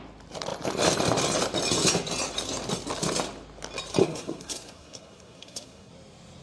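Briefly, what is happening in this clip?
A tough plastic bag of garage door hardware is torn open and its metal parts (rollers and hinges) are tipped out. It starts with a sharp snap.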